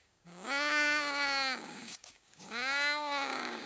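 Domestic cats yowling in a fight: two long wails, each rising and then falling in pitch, with a short pause between them.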